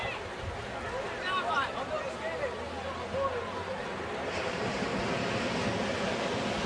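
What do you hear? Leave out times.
Surf breaking and washing in the shallows, a loud, steady rush of water.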